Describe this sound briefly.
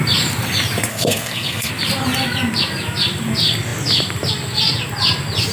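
Fish curry being tipped from a metal pan into a steel plate.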